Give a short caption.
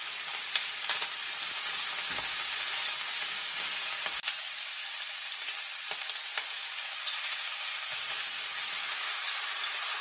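Food frying in a pan.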